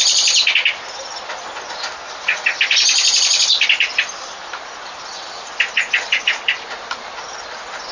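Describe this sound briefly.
Small birds calling over the steady hiss of light rain.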